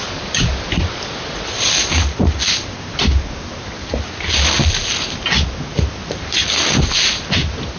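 Shovel digging sandy forest soil: the blade bites in with short scraping knocks, and shovelfuls of sand are tossed onto the heap with a brief hissing spill, three times.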